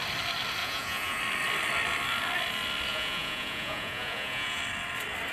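A small electric motor running steadily, a level whirring hiss with no breaks.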